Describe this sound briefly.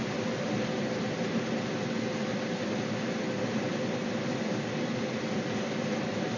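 Combine harvester running steadily while harvesting corn, heard from inside the cab: an even machinery drone with a steady hum of a few pitched tones.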